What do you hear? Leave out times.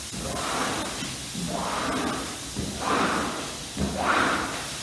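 Wooden rug-cleaning paddles pushing water across a soaked rug.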